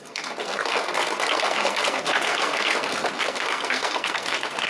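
Applause: many people clapping, starting about half a second in and going on steadily.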